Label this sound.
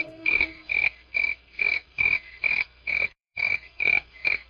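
frog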